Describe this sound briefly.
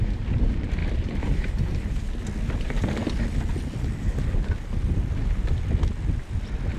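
Orange P7 steel hardtail mountain bike riding fast down a dirt forest trail. There is a steady low rumble of wind on the action camera's microphone and of tyres over the ground, with frequent short rattles and clatters from the bike over bumps.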